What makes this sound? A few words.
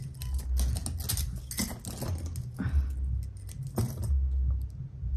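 jewelry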